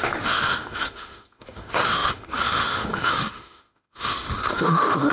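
A person slurping milk from a glass in a run of noisy sucks, with short breaks about one and a half and three and a half seconds in.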